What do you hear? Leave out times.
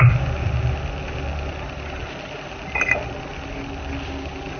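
Fired clay bricks clinking sharply against each other as they are picked up from a pile and stacked. There are four clinks.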